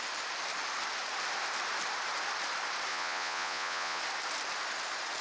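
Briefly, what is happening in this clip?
Steady hiss of wind and tyre noise from a bicycle riding along a paved path, with scattered sharp clicks and rattles as it rolls over bumps.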